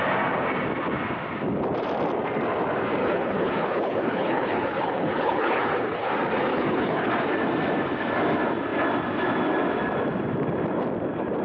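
Boeing 737-800's CFM56 turbofan engines at climb power just after takeoff: a loud, steady jet noise with a faint high whine running through it.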